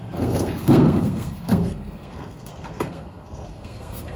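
Rusty sheet-steel car body panels being handled on a mat: a few knocks and thuds, the loudest about a second in.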